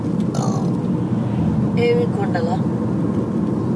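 Steady low rumble of car road and engine noise heard inside the cabin while driving, with brief faint voices about two seconds in.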